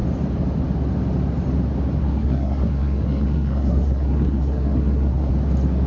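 Steady low rumble of a passenger jet's cabin: engine and airflow noise heard from a seat inside the airliner.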